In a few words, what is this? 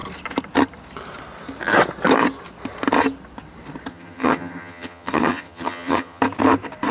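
saw blade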